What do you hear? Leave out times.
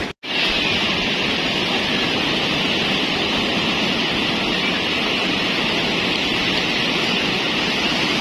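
Ocean surf breaking and washing up a sandy beach, a steady rushing noise.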